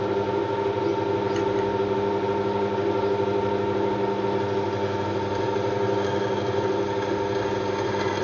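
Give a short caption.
Bench drill press motor running at a steady speed while a small twist drill bores holes into an aluminium heatsink, with faint scraping of the bit cutting the metal.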